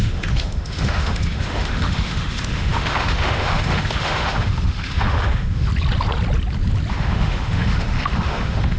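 Wind buffeting the microphone over small sea waves lapping and trickling at the shore.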